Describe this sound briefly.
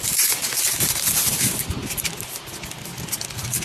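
Photocards in clear plastic sleeves and a foil card pack being handled and opened: plastic crinkling.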